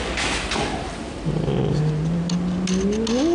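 A drawn-out hum from a man's voice, low and slowly rising, then swelling up and falling away near the end, with several sharp clicks in the second half.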